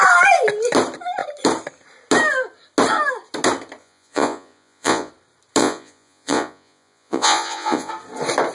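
Claw hammer blows on a smashed Kyocera Loft cell phone lying on a wooden workbench: about nine sharp strikes, roughly two-thirds of a second apart, each cut off short.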